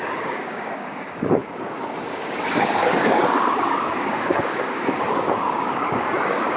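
Steady rush of road traffic going by, mixed with wind buffeting the microphone, swelling about two and a half seconds in as a vehicle passes. A short knock just under one and a half seconds in.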